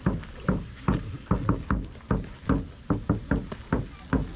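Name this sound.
percussion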